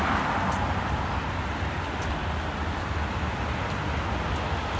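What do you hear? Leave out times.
City road traffic on wet tarmac.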